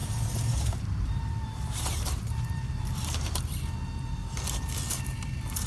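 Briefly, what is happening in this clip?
WPL C24 RC crawler truck's small brushed electric motor and gearbox whining in short, stop-start throttle bursts, the pitch shifting as it crawls over loose rocks. Its tyres click and clatter on the stones throughout.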